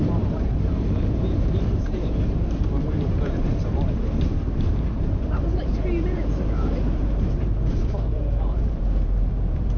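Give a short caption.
Steady low rumble of a moving bus's engine and road noise heard from inside the passenger cabin, with indistinct voices over it.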